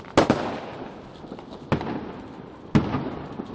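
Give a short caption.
Aerial fireworks bursting.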